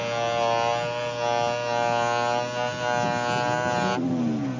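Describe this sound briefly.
Electric bench polishing machine whining as a plastic tail-light lens is held against its spinning foam buffing wheel.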